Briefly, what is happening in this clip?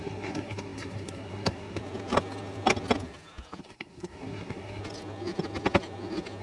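Mini carving chisel paring a clamped block of wood by hand.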